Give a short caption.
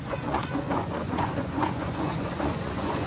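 Raw cut potato sticks being shaken and tossed in a plastic tub, clattering many times over a steady low mechanical hum.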